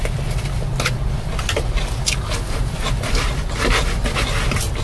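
Close-up eating sounds: a mouthful of salad being chewed, with scattered soft clicks and crunches, and a metal fork picking through a plastic salad container, over a low steady hum.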